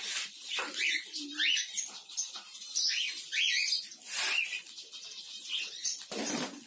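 Diamond doves flapping their wings in a wire cage in repeated short flurries as a hand reaches in to catch one.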